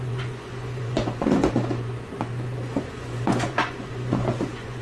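Light plastic clicks, knocks and scrapes as a filter is handled and slid into the housing of a Rabbit Air Minus A2 air purifier, a few at a time, over a low steady hum.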